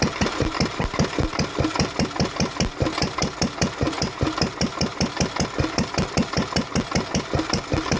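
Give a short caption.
Lister stationary engine running steadily, a regular even beat of firing strokes.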